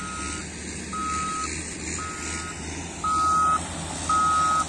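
Reversing alarm of a motor grader beeping about once a second, five even beeps that get louder near the end, over the steady low hum of its engine running.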